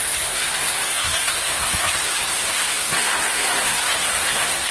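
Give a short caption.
Silence.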